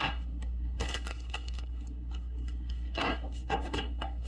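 A deck of oracle cards being handled and shuffled by hand: a string of short clicks and taps, the two loudest about a fifth of a second in and about three seconds in.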